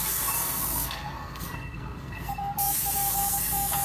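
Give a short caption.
Airless paint sprayer gun hissing as it sprays paint onto wooden siding.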